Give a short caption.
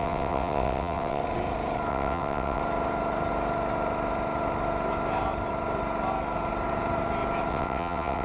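Small gasoline engine of a homemade rail cart running at a steady speed. It gives a steady whine over a rough low rumble.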